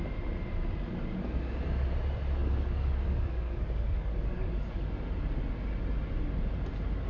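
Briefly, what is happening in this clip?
Jeep Wrangler JL driving slowly over a rough dirt trail: the engine runs steadily under light throttle, with the rumble of tyres over the uneven ground.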